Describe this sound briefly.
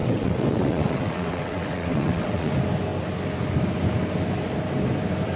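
Wind buffeting the microphone of a motorcycle moving at speed, in uneven gusts over a steady rush of engine and road noise.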